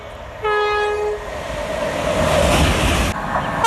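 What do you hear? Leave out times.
Trains passing through stations and sounding their horns: a string of short clips, each with brief pitched horn blasts over the low rumble and rush of the passing train, with abrupt cuts between clips.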